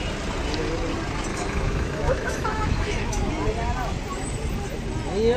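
Busy street sounds: nearby people talking over a steady low rumble of road traffic.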